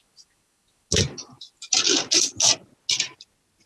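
Irregular clicks and snatches of a voice from a participant's unmuted microphone on a video call. They come in short bursts that cut in and out between about one and three and a half seconds in.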